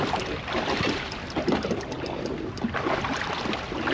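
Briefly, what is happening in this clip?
Water slapping against the hull of a bass boat in choppy open water, in irregular surges, with wind on the microphone.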